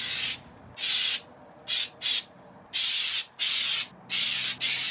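Aerosol spray can sprayed onto a glass door in a series of short hisses, about seven bursts of under a second each with brief pauses between them. A short low knock near the end.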